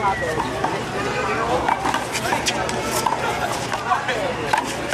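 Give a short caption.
Handball rally: a series of sharp, irregularly spaced smacks as the ball is struck by hand and rebounds off the concrete wall and court, with voices talking in the background.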